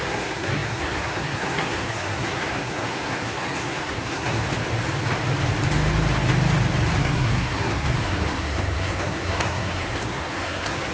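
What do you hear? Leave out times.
A steady, even hiss with faint light clicks, the clicks fitting a spoon and fork against a plate during a meal.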